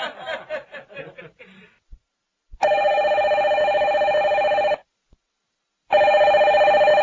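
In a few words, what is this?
telephone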